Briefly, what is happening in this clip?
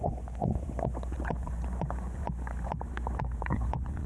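Underwater sound heard through a camera submerged in shallow pond water.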